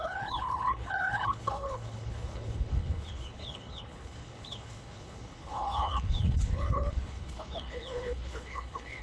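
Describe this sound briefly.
Hens clucking and calling while feeding.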